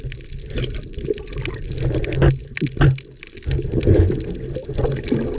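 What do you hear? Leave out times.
Water sloshing and gurgling, muffled as heard by a camera held underwater, with a steady low rumble of moving water and a few short knocks.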